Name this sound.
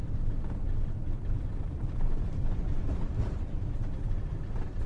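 van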